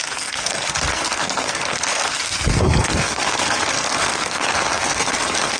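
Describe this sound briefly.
Heavy rain mixed with hail pattering densely on a tent.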